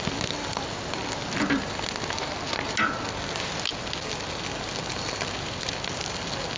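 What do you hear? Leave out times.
Dolly Varden sizzling on a wire grill rack over a wood campfire, with the fire crackling and popping sharply throughout.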